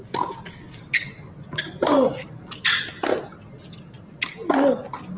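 Tennis rally: a ball struck back and forth with rackets in a series of sharp hits about a second apart, several of them with a player's short grunt.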